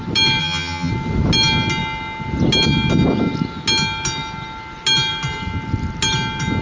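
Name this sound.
crossing bell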